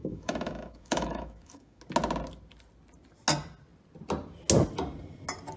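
Steel spoon mashing and spreading cooked moong dal in a nonstick pan: a series of short scraping strokes and taps of metal on the pan, about one a second, with a sharper tap about three and a half seconds in.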